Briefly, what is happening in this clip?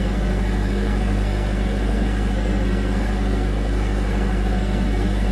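Two Kubota V3800T four-cylinder turbo-diesel generator sets running steadily in parallel at constant speed, each carrying about half of a 43 kW resistive load.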